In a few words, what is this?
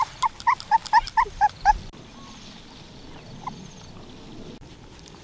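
puppy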